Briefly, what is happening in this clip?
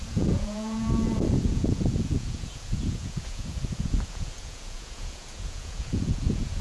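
Gusty wind buffeting the microphone, rising and falling.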